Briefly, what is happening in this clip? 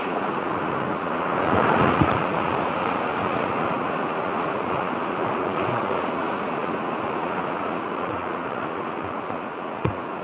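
Whitewater rapids rushing steadily and loudly, heard up close from a kayaker's helmet camera, with a few sharp knocks.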